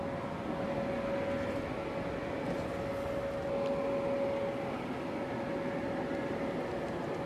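Electric blower fans of an inflatable spray booth running steadily, a constant hum with one steady mid-pitched tone, keeping the booth inflated.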